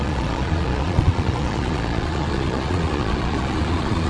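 A truck's engine idling steadily, a low, even rumble.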